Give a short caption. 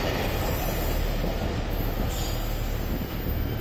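Container wagons of a freight train running past at speed: steady noise of steel wheels on rail.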